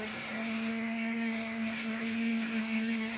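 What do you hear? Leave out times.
Random orbital sander with a dust-extraction hose running steadily while sanding body filler on a car fender: a constant motor hum over a steady hiss.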